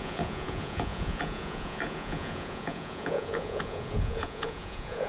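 Wooden spatula tapping and scraping against a nonstick frying pan while spreading wheat pancake batter, a string of irregular light ticks.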